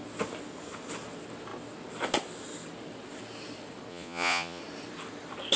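A few light clicks and taps of cardboard puzzle pieces being handled, then a short breathy sound and a loud, sudden sneeze near the end.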